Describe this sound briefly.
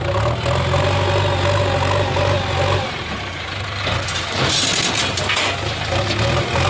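JCB 3DX backhoe loader's diesel engine running and revving up and down in repeated surges as the loader works.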